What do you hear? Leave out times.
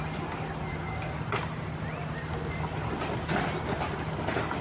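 A steady low mechanical hum over a constant outdoor rumble, with scattered short clicks and taps through it.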